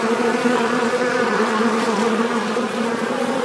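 Insects buzzing: one continuous low drone with a slight waver in pitch.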